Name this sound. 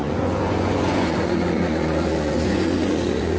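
vehicle engine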